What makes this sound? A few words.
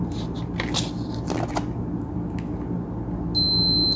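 multimeter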